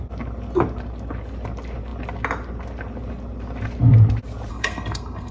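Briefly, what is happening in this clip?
A slotted spoon stirring vermicelli in milk in a stainless steel pot, knocking and scraping against the pot several times.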